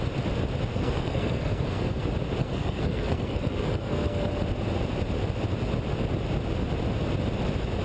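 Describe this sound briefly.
Car running at speed around a race track: a steady, loud rumble of engine, tyre and wind noise on a camera mounted outside the car.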